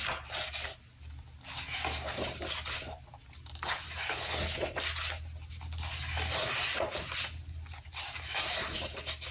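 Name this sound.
book pages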